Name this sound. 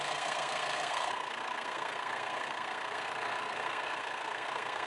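tractor engine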